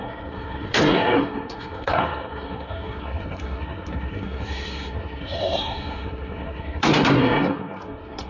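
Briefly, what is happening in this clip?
A 12-bore shotgun being test-fired: three loud blasts.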